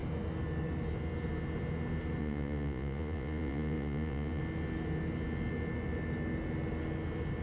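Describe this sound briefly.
Airliner cabin in flight: the jet engines and rushing air make a steady, unbroken drone, a deep rumble with a few steady whining tones over it.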